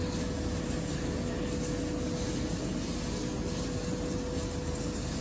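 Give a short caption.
Kibble production-line machinery running steadily: a constant mechanical noise of conveyors and motors with a steady hum.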